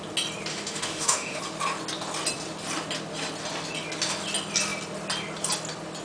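Cutlery clicking and scraping on dinner plates as people eat, in light, irregularly spaced clicks over a low steady hum.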